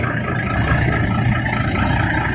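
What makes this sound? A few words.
truck engine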